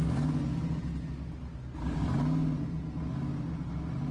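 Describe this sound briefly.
Drift car's engine running loudly, heard from inside the cabin, with the throttle blipped a few times so the pitch swells and falls back.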